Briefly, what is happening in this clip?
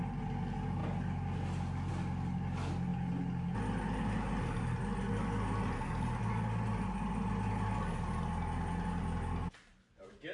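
C8 Corvette's V8 engine idling with a low, steady note as the car creeps forward up onto ramps; the note shifts a couple of times.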